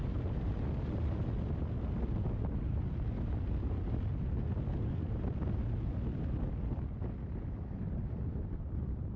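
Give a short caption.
Steady wind noise buffeting the microphone of a moving car, over low road rumble.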